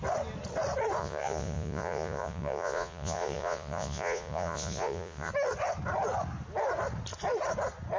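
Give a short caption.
Doberman barking in fast, nearly unbroken runs of short barks with some higher yips, aroused barking at a helper during protection training.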